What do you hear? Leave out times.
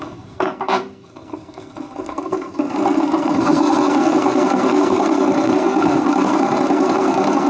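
Usha interlock (overlock) machine sewing a seam at a long stitch setting: a couple of clicks.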